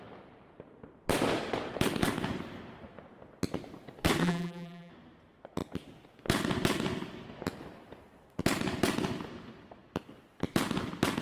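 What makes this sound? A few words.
fireworks battery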